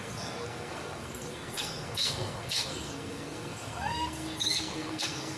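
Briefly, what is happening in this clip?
Baby macaque sucking milk from a bottle's teat: scattered clusters of soft wet clicks and smacks, with a few short rising squeaks between them.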